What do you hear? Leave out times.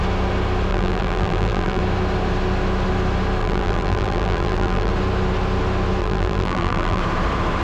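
MSRTC Lalpari bus on the move: steady engine drone and road noise. The sound changes abruptly a few times where separate clips are joined.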